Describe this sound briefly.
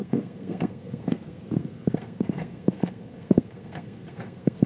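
Cat lapping at the metal drinking tube of a rabbit water bottle.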